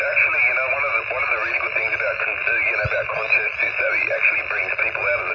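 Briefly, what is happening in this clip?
Single-sideband amateur radio voice heard through a Yaesu portable HF transceiver's speaker on the 40-metre band. Speech runs on without break over steady band hiss, with the narrow, thin tone of SSB audio.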